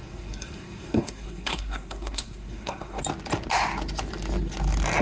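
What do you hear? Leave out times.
Handling noises of a plastic cup, its snap-on lid and a paper straw being pushed through the lid: scattered light clicks and scrapes.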